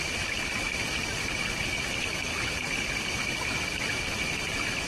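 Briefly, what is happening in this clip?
Shallow creek water babbling and trickling over rocks, a steady wash with many small splashy ticks.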